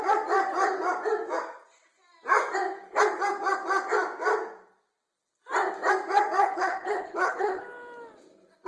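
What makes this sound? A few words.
dog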